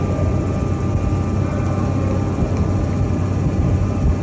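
Hydraulic rubber moulding press running, a steady mechanical drone with a constant low hum and a faint thin whine above it.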